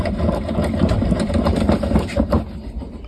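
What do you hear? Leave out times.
The jaw screw of a Stanley MaxSteel multi-angle vice being wound by its sliding handle bar: a rapid, continuous mechanical clicking rattle.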